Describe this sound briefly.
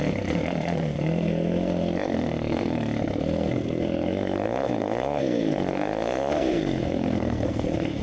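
Malcor XZF 140 pit bike engine running under way, revving up and down repeatedly with throttle and gear changes, with knocks and rattles from the bike over the rough ground.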